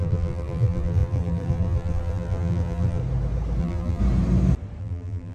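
A road vehicle's engine running close by with a steady low hum, its pitch rising slightly before it cuts off suddenly about four and a half seconds in.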